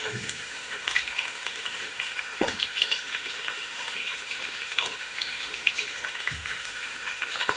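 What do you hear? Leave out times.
Chicken pieces frying in oil.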